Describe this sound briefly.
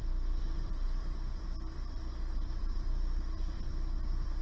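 Steady rushing hiss of a handheld soldering torch flame, heating a metal pendant through to reflow the solder because the joined piece is acting as a heat sink.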